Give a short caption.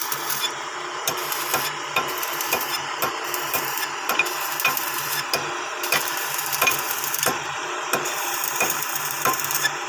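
Electric arc welding on steel boat plating: a steady crackle with frequent sharp ticks and pops.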